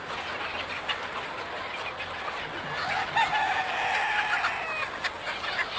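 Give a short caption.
A large flock of chickens clucking and squawking in a dense, steady din.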